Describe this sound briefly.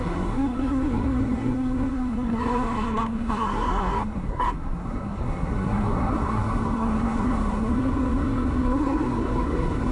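BMW G 310 R's single-cylinder engine pulled hard at full throttle, its pitch climbing and dropping back at each upshift as the bike accelerates to about 120 km/h, under heavy wind rush.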